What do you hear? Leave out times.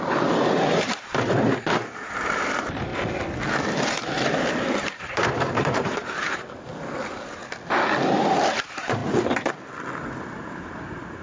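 Skateboard wheels rolling on asphalt, with tail pops, the board clacking down on landings, and trucks grinding and sliding on a low wooden box. It comes in several short clips that cut in and out abruptly.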